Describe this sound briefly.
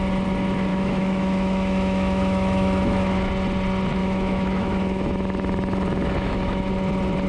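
Mirocopter SCH-2A coaxial ultralight helicopter in steady cruise flight: the engine runs at a constant note with a noisy rush underneath, with no change in power.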